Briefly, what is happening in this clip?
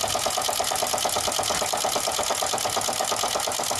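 Toy live-steam engine running, its small cylinder chuffing in a fast, even rhythm of exhaust puffs.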